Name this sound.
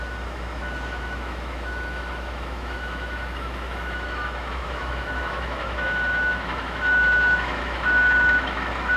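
bulldozer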